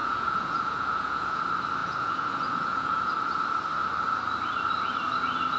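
Steady, unbroken drone of a chorus of Brood II periodical cicadas: males calling to attract mates.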